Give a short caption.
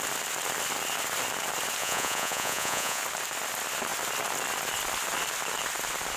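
Steady heavy rain falling on grass and a wet paved lane, an even hiss with no breaks.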